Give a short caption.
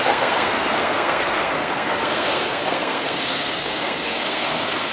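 An LNER K4 steam locomotive and its coaches roll slowly along a station platform, with two brief high squeaks from the running gear.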